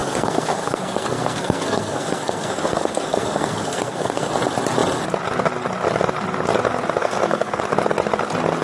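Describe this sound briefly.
Heavy rain pouring onto bare dirt ground, a dense steady patter of drops.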